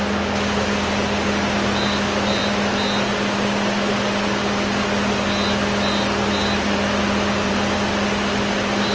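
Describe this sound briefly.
A SmartLipo laser liposuction unit running with a steady machine hum.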